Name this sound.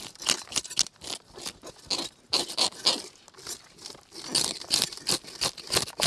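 fish scaler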